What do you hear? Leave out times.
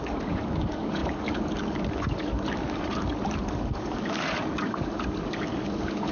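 Water rushing, trickling and splashing along the hull of a 2.4mR sailboat under way.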